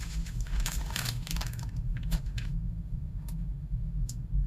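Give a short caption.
Plastic packaging crinkling and tearing in irregular bursts as items are unboxed, over a steady low hum.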